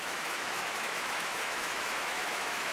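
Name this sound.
audience applause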